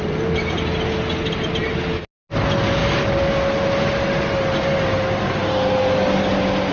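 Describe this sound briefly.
Bus engine and road noise heard from inside a moving bus on a steep mountain road.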